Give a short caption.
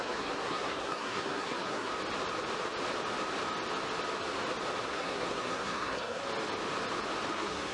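R142A subway train standing at the platform with its doors open: the steady hum and whine of its onboard electrical and air-conditioning equipment.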